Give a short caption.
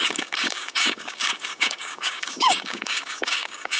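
A hiker's footsteps crunching and scuffing on a rocky, overgrown trail, with a trekking pole clicking on stone and shrubs brushing past.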